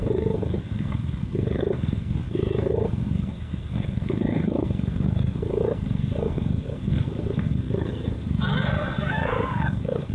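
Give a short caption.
Mother cat purring faintly and steadily while she licks her newborn kittens, with short high squeaks from the kittens a few times.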